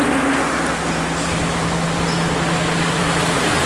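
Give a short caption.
Heavy diesel trucks driving past with steady engine and road noise.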